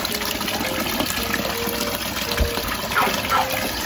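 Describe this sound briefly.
Water gushing steadily from a garden hose and splashing into a plastic basin that is already full of water.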